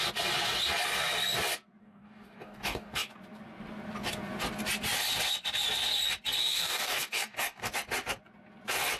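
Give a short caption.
Cordless drill boring holes up through the steel of a car's rear torque box, running in many short stop-start bursts of grinding as the bit cuts and is eased off.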